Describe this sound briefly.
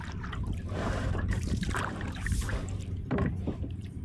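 Kayak paddle strokes: water splashing and dripping off the paddle blades in uneven surges over a steady low rumble.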